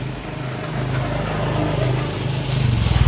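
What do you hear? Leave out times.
A motorbike passing close by on the road.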